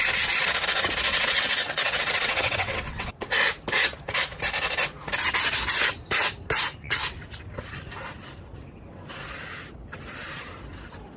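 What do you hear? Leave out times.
Sandpaper rubbed by hand over a thermocol (expanded polystyrene foam) fuselage.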